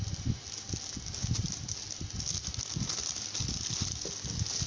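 Clear plastic wrapping crinkling and rustling as a cardboard parcel is handled and pulled out of it, with irregular dull bumps from the box and hands.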